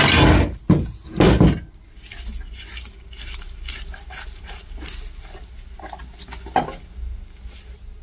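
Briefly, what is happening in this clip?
Knocks, clinks and scrapes of the rusty steel case and parts of an antique clockwork spit jack being handled and taken apart by hand, in scattered bursts.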